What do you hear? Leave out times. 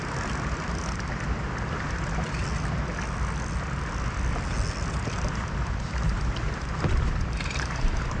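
Steady rush of wind and lapping water around a small boat.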